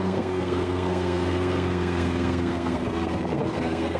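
Motorboat engine running steadily under way, a low droning note with a rushing hiss of wind and water over it. The lowest part of the engine note shifts about halfway through.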